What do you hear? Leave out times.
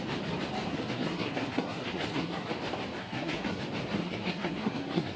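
Puffing Billy narrow-gauge train running along the line, heard from on board: a steady rumble of the carriages with continuous wheel-on-rail clattering.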